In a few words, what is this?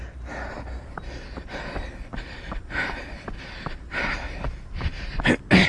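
breathing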